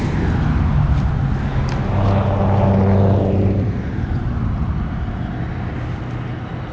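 The engine of a passing motor vehicle, a steady hum that grows louder to a peak about three seconds in and then fades away. There is a sharp click just after the start.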